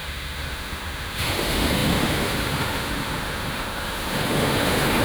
Sound of the waves, at the beach, traffic sound
Pingtung County, Taiwan, 24 April 2018